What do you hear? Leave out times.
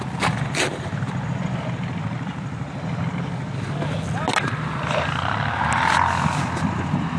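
Two 1000 cc ATV engines, an Arctic Cat Thundercat and a Can-Am, running.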